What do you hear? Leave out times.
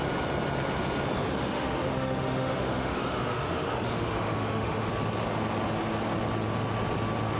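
A radio-controlled model airplane's motor and propeller running loudly right beside the onboard microphone, with air rushing past.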